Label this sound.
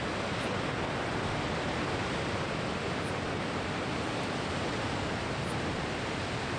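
surf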